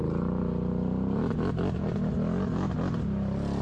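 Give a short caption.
Snorkeled ATV engines running under load while wading through deep pond water, the revs dropping and climbing again several times as the throttle is worked.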